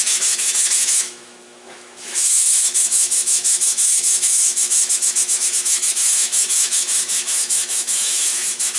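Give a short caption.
Sandpaper sanding red oak: a loud, scratchy rasp in long runs broken by brief pauses, choppier in the later part, over a steady low hum.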